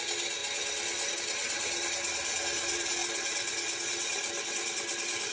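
Stainless steel electric corn mill grinder running with its hopper empty: a steady mechanical whir with one steady hum note.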